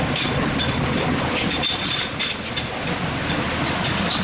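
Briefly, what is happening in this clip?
Irregular metallic clicks and clanks of steel ceiling rails being fitted onto hanger rods, a dozen or so sharp knocks at uneven spacing.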